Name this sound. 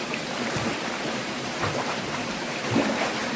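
stream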